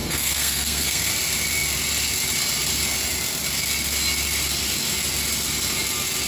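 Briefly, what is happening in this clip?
Robotic wire-fed arc welding on steel.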